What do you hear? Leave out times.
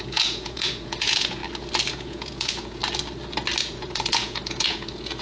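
Pembroke Welsh Corgi gnawing a dried buffalo trachea chew.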